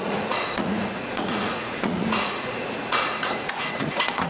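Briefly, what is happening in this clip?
Mallet striking the handle of a putty knife wedged under a large 3D-printed carbon-fibre ABS longboard deck, driving the blade under to free the print from the printer bed.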